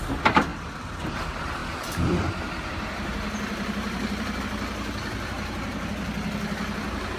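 Recorded diesel truck engine idling, played by the Bruder toy tow truck's light-and-sound module: a steady, evenly pulsing hum from about two and a half seconds in. Before it, sharp plastic clicks just under half a second in, as the toy's stabilizer leg is lowered, and a low thump about two seconds in.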